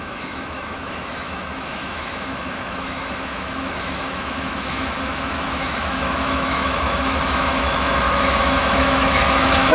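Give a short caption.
Union Pacific freight train's diesel locomotives approaching and passing, their low rumble growing steadily louder.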